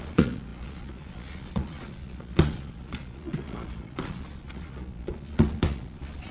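Bare hands and feet slapping and thumping on foam grappling mats as a grappler moves around his partner, in irregular knocks, about eight over several seconds.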